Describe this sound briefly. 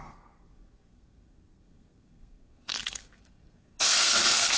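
Food sizzling in a frying pan.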